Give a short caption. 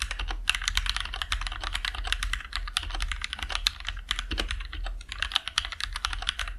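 Fast typing on a modded Anne Pro 2 60% mechanical keyboard with Gateron Red linear switches lubed with Krytox 205G0, EVA case foam, band-aid and burger mount mods, and Cherry-profile PBT keycaps.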